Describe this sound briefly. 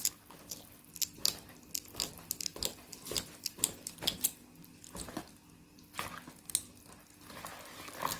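Wire balloon whisk beating thick, lumpy flour batter for martabak manis in a bowl by hand: wet slaps and quick, irregular clicks of the wires against the bowl.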